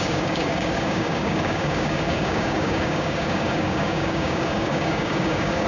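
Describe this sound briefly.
Wooden spatula stirring thick halwa in a pan.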